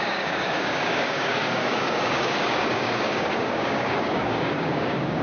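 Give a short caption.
Jet engine noise from a formation of six Chengdu J-10 fighters flying past overhead.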